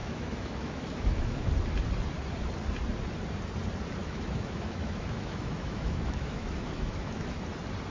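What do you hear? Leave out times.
Heavy rain pouring steadily onto a flooded street, an even, dense hiss of drops splashing into standing water.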